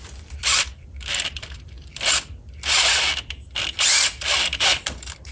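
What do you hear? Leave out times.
Cordless drill boring into the aluminium cylinder head of a 6.2L LT1 V8 through a drill-guide bushing, drilling out a stripped head bolt hole for a thread insert. The drill runs in a string of short bursts.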